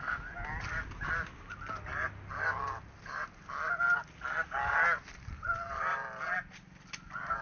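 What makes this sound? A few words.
goose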